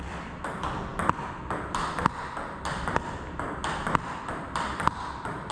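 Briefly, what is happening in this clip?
Table tennis ball in a continuous counter-hitting rally.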